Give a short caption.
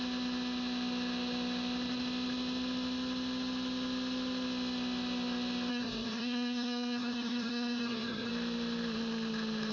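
Kawasaki ZX-10R inline-four engine running hard at high revs.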